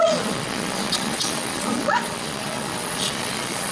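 Baby macaque calling: a short arching squeal right at the start, then a single call that rises sharply in pitch about two seconds in. A couple of faint clicks come just after the first second.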